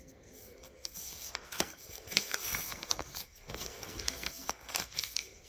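Paper and bedding rustling and crinkling as they are handled close to a phone's microphone: irregular soft rustles and small clicks.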